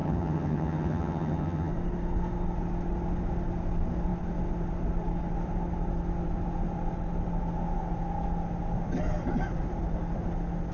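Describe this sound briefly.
Seibu 2000 series electric train running at a steady pace between stations, heard on board: an even rumble of wheels on rail with a constant hum from the drive equipment.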